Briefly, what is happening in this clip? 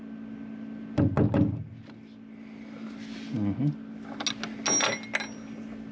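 Knocks and taps on a wooden door in short groups of two or three, as a pilot hole for a barn door latch is started in the wood by hand.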